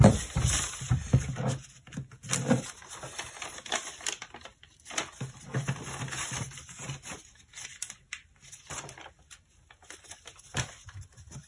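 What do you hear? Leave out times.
Origami paper rustling and crinkling as it is handled and creased by hand, in irregular bursts with short pauses, with a few sharp taps.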